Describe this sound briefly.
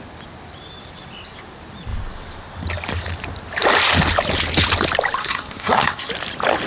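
A person wading through a shallow, stony river.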